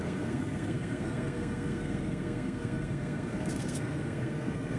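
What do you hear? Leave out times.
Jet airliner in flight heard from inside the cabin over the wing: a steady, loud roar of engines and airflow with a constant engine whine running through it.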